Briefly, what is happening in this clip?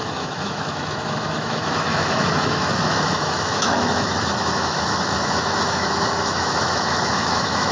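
Hitachi ZX350-5G hydraulic excavator's diesel engine running steadily while it works.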